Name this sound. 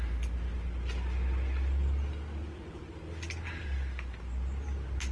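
vehicle engine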